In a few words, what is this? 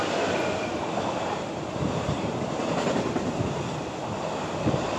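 freight train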